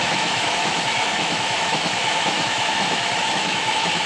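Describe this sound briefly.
A Transilien NAT (Francilien) electric commuter train passing close.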